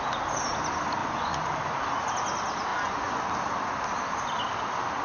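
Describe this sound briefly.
Steady outdoor background noise with a few faint, high bird chirps scattered through it.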